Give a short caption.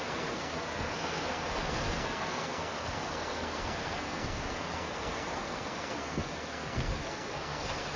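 Steady rush of wind and churning water from waves and a boat's wake. Underneath runs a low, steady drone from a patrol boat's four outboard motors as it passes at speed.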